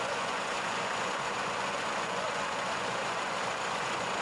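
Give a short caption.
Diesel engines of a Caterpillar backhoe loader and a concrete mixer truck idling together, a steady, even running with no change in speed.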